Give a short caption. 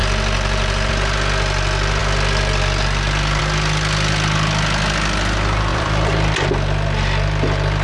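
Kobelco mini excavator's diesel engine running steadily under load while its toothed bucket digs and scrapes through rocky soil, with a few sharp knocks and crunches of stone against the steel bucket.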